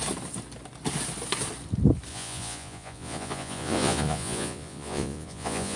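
Flattened cardboard boxes being pulled, shifted and scraped by hand inside a metal dumpster, in irregular rustles with a sharp knock about one and a half seconds in, dying down near the end.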